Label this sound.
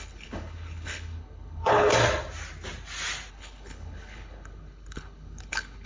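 egg cracking, tap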